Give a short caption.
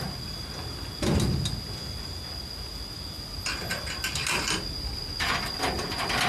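A few light knocks and rattles at a wire-mesh bird cage.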